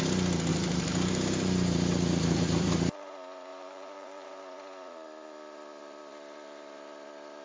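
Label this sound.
motorcycle engine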